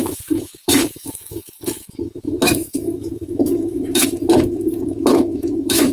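Long-handled metal spoon scraping and clinking against an aluminium wok while greens and tempe are stirred through a little simmering broth, with liquid sloshing. About eight sharp scrapes come at uneven intervals over a steady low hum.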